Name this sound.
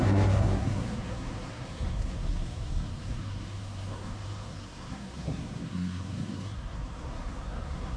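vehicle engine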